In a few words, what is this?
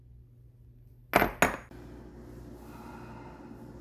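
clicks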